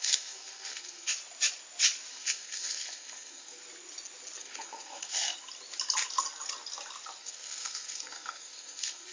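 Hot water poured from an aluminium cooking pot into a small glass: trickling and dripping liquid with scattered sharp clicks.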